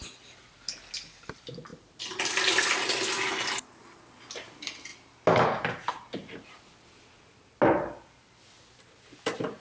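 Pre-wash water being poured out of a UniTank film developing tank, a rush of water lasting about a second and a half, followed later by two sharp knocks as the plastic tank is handled and set on the table.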